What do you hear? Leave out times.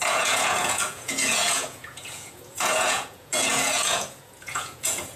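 Metal ladle stirring sugar and water in a metal kadai, scraping against the pan in a dozen or so short strokes with brief pauses between them, dissolving the sugar to start the syrup.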